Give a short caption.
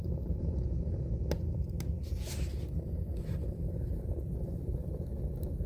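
A freshly lit wood fire drawing in a closed wood stove: a steady low rumble.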